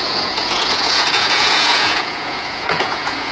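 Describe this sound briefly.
Diesel engine of a heavy log truck pulling two loaded trailers, running slowly under load as it crosses a timber trestle bridge. Sharp knocks sound now and then.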